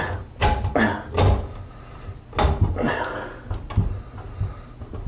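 Recessed shower light fixture being shoved up into its ceiling opening: a series of irregular knocks and thumps as the fixture, held by wire spring clips, is pushed and worked into place.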